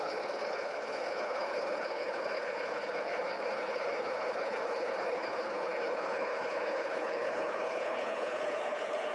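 Electric drive motors and hydraulic pump of a large radio-controlled Volvo wheel loader running with a steady whine as it raises a stone block on its forks and drives off with it.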